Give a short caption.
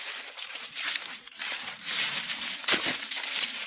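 Footsteps through thick dry fallen leaves.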